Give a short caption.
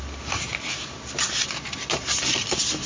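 Card-stock pop-up card being handled: a series of short, faint paper rustles and light taps as the folded card is opened and closed again.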